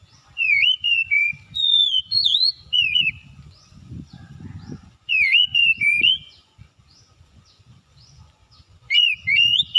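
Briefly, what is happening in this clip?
Oriental magpie-robin singing four loud phrases of clear whistled notes that sweep up and down, with a faint, regular high ticking behind.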